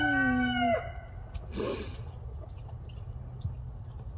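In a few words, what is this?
rooster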